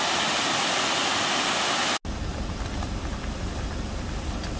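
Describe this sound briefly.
Steady rush of a mountain stream cascading over stone steps and rocks.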